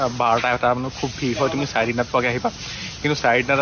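A man talking continuously, over a steady low hum.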